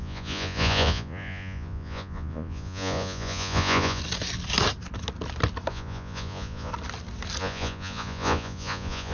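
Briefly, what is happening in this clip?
Plastic wrapping crinkling and rustling in repeated bursts as it is pulled off a new radiator fan assembly, with a few sharp knocks from handling the plastic fan shroud.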